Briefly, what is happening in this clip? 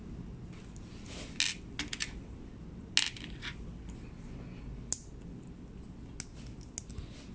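Small plastic building bricks clicking against each other and being pressed together: a scatter of sharp clicks.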